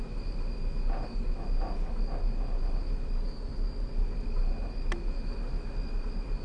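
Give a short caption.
Steady high insect trill, cricket-like, over a low rumble of ambience.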